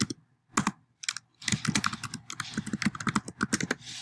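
Typing on a computer keyboard: a few separate key clicks in the first second, then a quick run of keystrokes through the second half.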